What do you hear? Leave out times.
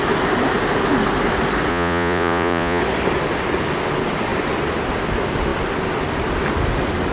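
Steady outdoor ambience: an even rushing noise with a few faint, short, high chirps now and then.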